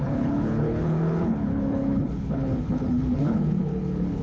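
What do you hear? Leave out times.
Ferrari race car's engine heard from inside the cockpit.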